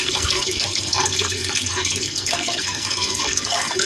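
Running water trickling and splashing steadily, with a soft low thump near the end.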